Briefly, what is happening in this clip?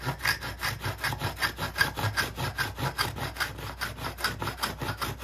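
Japanese handsaw cutting wood in quick, short back-and-forth strokes.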